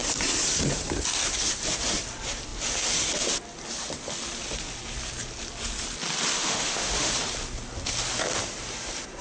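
Cardboard box and plastic bubble wrap rustling and crinkling while a new aluminium radiator is lifted out of its packaging and unwrapped, with a few sharper scrapes and knocks.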